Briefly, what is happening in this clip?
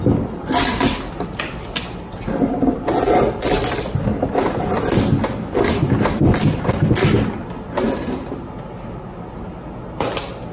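Drawknife shaving bark off the edge of a wood slab.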